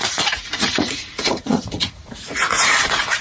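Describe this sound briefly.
Pages of a paperback picture book being opened and turned: irregular paper rustles and light taps.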